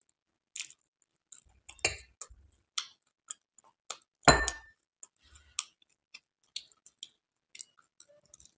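Scattered small clicks and taps of fingers and a sweet against clear glass bowls, with one loud glass clink about four and a half seconds in that rings briefly.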